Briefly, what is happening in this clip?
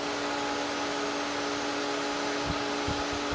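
Cooling fans of a dual-Xeon server board running at full speed, with the temperature sensor removed: a steady, loud rush of air with a steady hum of blade tones.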